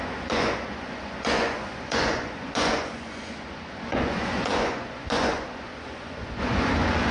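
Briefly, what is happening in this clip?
Wooden mallet knocking a wooden strip into place along a wooden bed side rail.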